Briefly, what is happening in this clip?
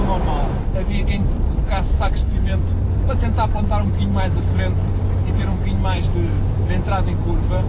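Air-cooled flat-six engine of a 1970 Porsche 911T running under way, heard from inside the cabin, its pitch stepping up and down several times with the revs.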